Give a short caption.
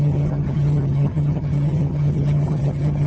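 Fishing boat's engine running steadily at one unchanging pitch while the boat is under way on open sea, with wind and water noise underneath.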